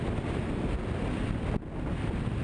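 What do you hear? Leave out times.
Loud wind buffeting the microphone of a skier's camera while skiing fast downhill, a low rushing roar, with the hiss of skis sliding on snow swelling and fading through the turns.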